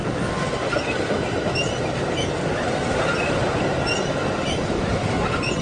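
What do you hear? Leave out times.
Metra bilevel commuter train cars passing close by at speed: a steady rumble of wheels on rail with brief high squeaks recurring throughout.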